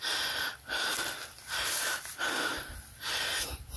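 A person breathing hard and fast, out of breath from a steep climb, with each breath coming about every three quarters of a second.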